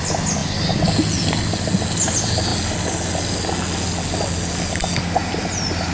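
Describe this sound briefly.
Hot grey mud in a volcanic mud pot bubbling, with many small irregular plops and pops as gas bubbles burst at the surface.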